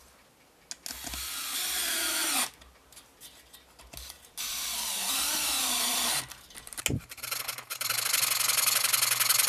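Cordless drill running twice for about two seconds each, its pitch rising and falling with the trigger, as it pre-drills and drives screws into wooden 1x2 strips. After a sharp knock, a hand saw cuts steadily through the wood from about eight seconds in.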